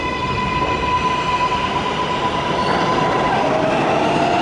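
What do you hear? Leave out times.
R142-family New York subway train accelerating away from the platform.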